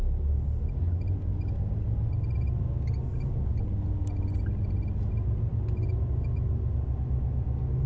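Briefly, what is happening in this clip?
Coach bus engine rumbling low and heavy, heard from inside the cabin as the bus moves slowly, its pitch rising and falling a little as it manoeuvres. Faint high chirps repeat at intervals over it.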